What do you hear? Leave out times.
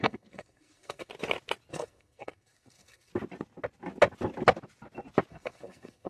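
Scattered, irregular clicks, clinks and knocks of hand tools and metal suspension parts being handled while a front strut is worked loose on a car.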